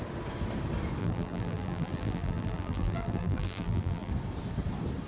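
Heavy truck-tractor pulling a loaded low trailer, its diesel engine and wheels rumbling steadily at crawling speed. A short high-pitched squeal comes in about three and a half seconds in and lasts about a second.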